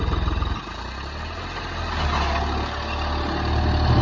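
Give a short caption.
John Deere 5310 tractor's diesel engine running under load while towing a loaded trolley through mud.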